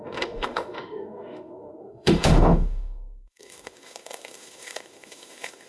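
A door worked with a few sharp clicks, then shut with one loud, heavy thud about two seconds in, followed by soft rustling and crinkling.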